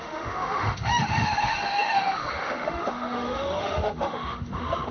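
Chickens clucking in the run, and a rooster crowing once about a second in.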